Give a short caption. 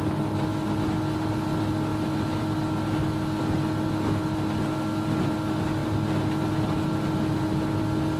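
Outboard motor on a john boat running at full throttle at a steady pitch, the boat up on plane.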